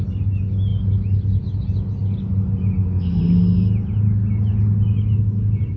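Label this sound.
honeybees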